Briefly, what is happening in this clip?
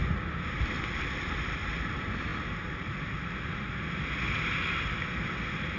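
Steady wind noise from air rushing over an action camera's microphone in paragliding flight, swelling and easing slightly.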